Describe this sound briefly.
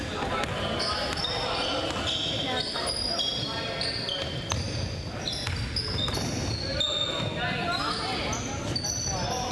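Basketball game on a hardwood gym floor: the ball is dribbled and many short, high sneaker squeaks come one after another, over the chatter of spectators, echoing in a large gym.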